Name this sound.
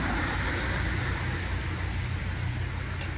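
background rumble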